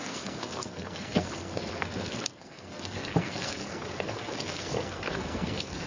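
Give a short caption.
Outrigger canoe paddles stroking and splashing in the water, with water rushing along the hull and wind buffeting the microphone.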